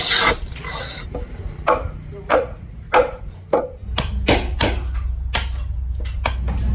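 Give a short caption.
A small hand plane shaving a wooden block in quick, rhythmic scraping strokes.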